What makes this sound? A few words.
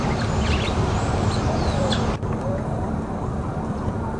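siren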